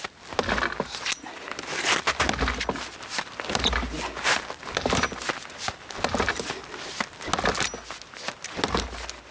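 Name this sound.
axe chopping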